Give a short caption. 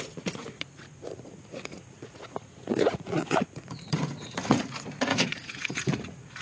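Footsteps on gravel and fishing gear being handled and loaded into a car trunk: irregular bursts of crunching, rustling and knocks.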